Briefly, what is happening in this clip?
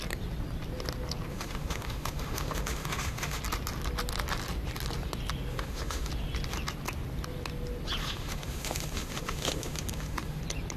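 Two cats crunching dry kibble from paper plates: a steady run of small, crisp crunches and clicks, with the plates crinkling now and then.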